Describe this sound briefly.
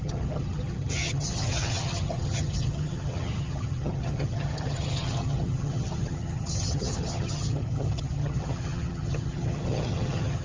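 Small boat's motor idling steadily, a low even hum, with wind on the microphone and a few brief scuffs.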